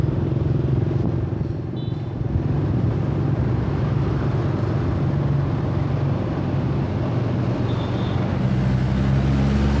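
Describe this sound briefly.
Motor scooter engine running while riding in dense street traffic.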